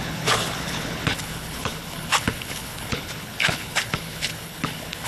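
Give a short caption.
A basketball being dribbled on an outdoor asphalt court.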